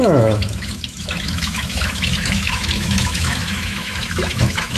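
Kitchen tap running into a stainless steel sink while hands are rinsed under the stream, washing coffee grounds off. A short sound sliding down in pitch, likely a voice, comes right at the start.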